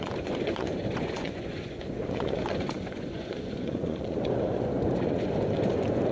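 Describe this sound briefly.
Mountain bike rolling down dirt-and-gravel singletrack.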